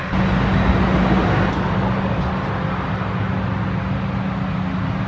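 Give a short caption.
John Deere 7350 self-propelled forage harvester chopping grass for silage, its engine and cutterhead making a steady drone, with the John Deere 8310R tractor pulling the silage trailer alongside.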